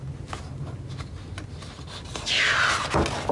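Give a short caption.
Sketchbook pages being handled and turned.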